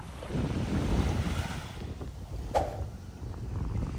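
Wind buffeting the microphone in a low, rising and falling rumble, with one sharp knock almost three seconds in.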